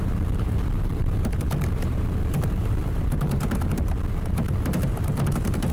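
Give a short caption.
Loud, steady crackling and low rumble from a faulty microphone, a fault in the recording's audio rather than any sound in the room.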